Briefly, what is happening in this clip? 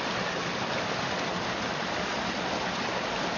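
Rain-swollen water rushing and cascading over rock inside a cave, a loud steady rush.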